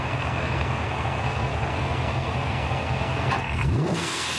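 Supercharged Corvette LS V8 idling with a steady lumpy pulse and a faint high steady whine, then revved about three and a half seconds in, the pitch sweeping up as a loud rushing hiss comes in over it.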